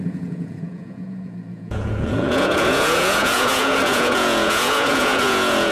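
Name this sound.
car exhaust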